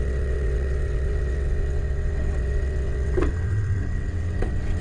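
DeLonghi EC220 espresso machine's vibratory pump running with a steady buzz, straining to prime the empty system after a long idle and not yet drawing water. Two knocks, about three and a half seconds in and near the end, as hands handle the machine.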